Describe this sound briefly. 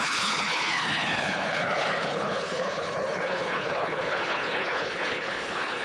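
Miniature jet turbine of a radio-controlled de Havilland Vampire model in flight, making passes with a whooshing sound that swells and fades.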